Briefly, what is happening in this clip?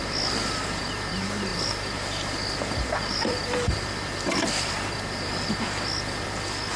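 Insects chirping steadily in the background in a short repeating high pattern, with a few scattered short knocks.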